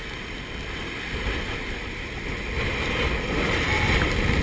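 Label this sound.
wind and waves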